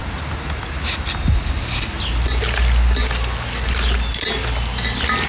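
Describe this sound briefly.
Hands mixing raw beef liver and fat chunks in an enamel bowl.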